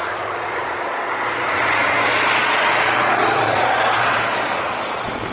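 Airbus airliner's jet engines on final approach, a steady rushing noise with a low hum beneath it that swells to its loudest about halfway through and then fades.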